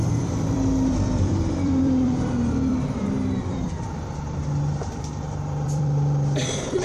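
Alexander Dennis Enviro200 single-deck bus's diesel engine running, its note falling in pitch over the first few seconds as the revs drop, then settling to a steady lower note. A short hiss sounds near the end.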